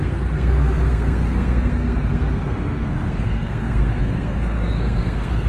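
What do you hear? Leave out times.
Rear-loading garbage truck's engine running, a steady low rumble with street traffic noise around it.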